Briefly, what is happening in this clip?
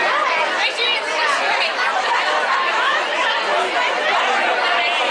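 Crowd chatter: many voices talking over one another, steady throughout.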